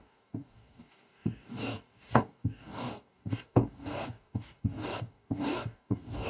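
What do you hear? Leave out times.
Kitchen knife blade stroked along a leather strop charged with green polishing compound, to bring the blade to a mirror polish.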